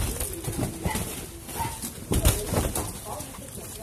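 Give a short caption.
Plastic-wrapped oyster mushroom spawn bags being handled and set down in a truck bed: irregular dull thuds and plastic crinkling.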